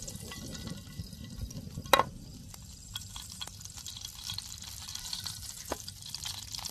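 Hot oil faintly sizzling and crackling in a frying pan over a portable gas stove, with scattered small ticks and one sharp click about one and a half seconds in.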